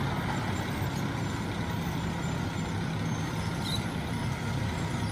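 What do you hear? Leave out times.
Wirtgen W 120 CF compact cold milling machine at work: its diesel engine running under load while the cutting drum grinds up the asphalt surface and the conveyor carries the millings up into a dump truck. A loud, steady mechanical din with a constant low hum.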